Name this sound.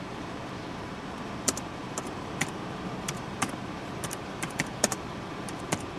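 clicks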